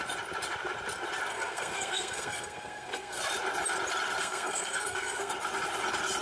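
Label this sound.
bulldozer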